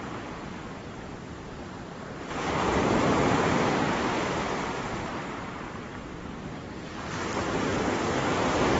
Taitung City, Taiwan - Sound of the waves
Sound of the waves, The weather is very hot
Zoom H2n MS+XY